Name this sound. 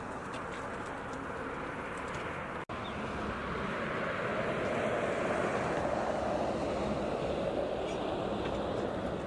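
traffic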